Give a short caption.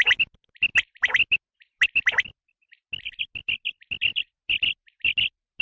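Common quail calling: rapid runs of short, high chirping notes, repeated densely.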